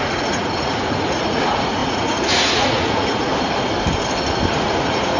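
Yarn winders of a sun shade net yarn extrusion line running: a steady mechanical din, with a short burst of hiss about two seconds in.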